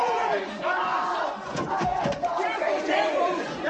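A man screaming and shouting in a frenzy, the cries of a man portrayed as possessed by a demon, with other voices crying out around him. A couple of sharp knocks come about halfway through.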